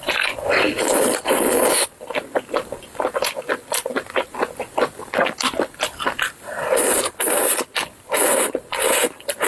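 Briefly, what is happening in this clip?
Close-miked mouth sounds of eating malatang: wet chewing and lip-smacking, with occasional longer slurps of noodles and broth-soaked food.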